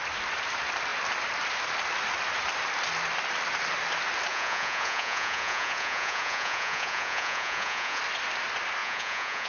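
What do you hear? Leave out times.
A large concert hall audience applauding.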